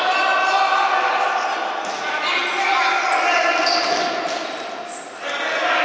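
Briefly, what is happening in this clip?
Futsal ball being kicked and bouncing on a wooden sports-hall floor during play, with players shouting to each other, all echoing in the large hall.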